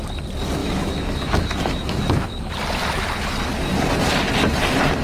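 Wind buffeting the microphone at the water's edge, with a few knocks and clatters as gear is handled on a plastic fishing kayak.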